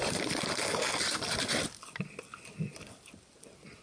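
Paper crinkling and rustling for about two seconds, as a takeout wrapper or bag is handled to get at a chicken nugget, then fainter small handling and chewing sounds.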